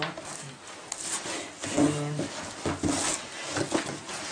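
Cardboard shipping box being handled: flaps rubbing and scraping against the boxed PC case inside, with small knocks and a brief pitched sound about two seconds in.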